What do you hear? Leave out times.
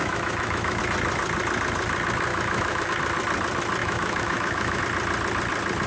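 Vintage tractor engine running steadily and loudly at close range, with a fast even beat.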